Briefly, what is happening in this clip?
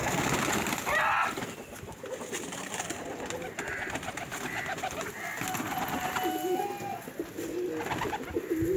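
Domestic pigeons cooing in low, repeated notes.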